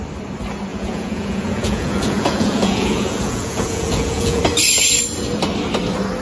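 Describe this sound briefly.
JR 381 series limited express electric train running past along the platform, a steady rumble of wheels and running gear growing louder as it nears.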